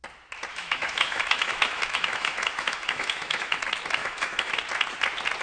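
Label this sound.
applause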